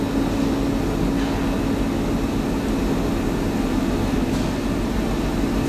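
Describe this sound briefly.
CNC lathe running with a steady machine hum and a steady tone, a few light clicks, while it machines a steel rebar coupler.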